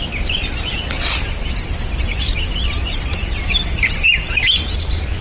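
Small birds chirping faintly and continuously, with two slightly louder chirps near the end, over a steady low rumble.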